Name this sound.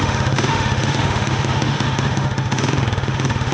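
mini bike engine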